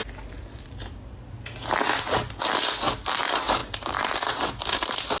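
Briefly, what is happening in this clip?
Thick glossy slime being squeezed and folded by hand, in a run of wet squelches and crackles.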